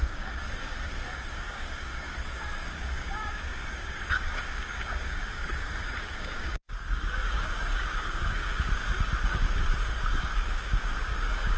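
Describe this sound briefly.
Steady rush of flowing canyon stream water, under a heavy low rumble on the microphone.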